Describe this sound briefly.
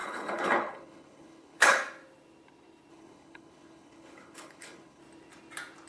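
Steel change gears and their fittings on a Grizzly G0602 metal lathe being handled by hand: irregular metallic clinks and clanks as gears are taken off and set back on the gear train.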